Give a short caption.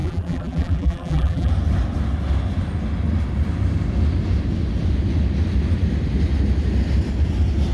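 Loaded freight flatcars rolling steadily past at close range: wheels running on the rails with a continuous low rumble and rattle.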